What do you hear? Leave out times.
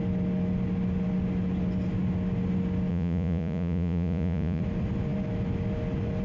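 Embraer E170's turbofan engines running at idle, heard inside the passenger cabin as a steady drone with a constant low hum and a few steady whining tones.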